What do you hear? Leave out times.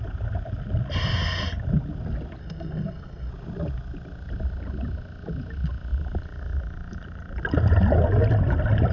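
Diver breathing through a regulator underwater.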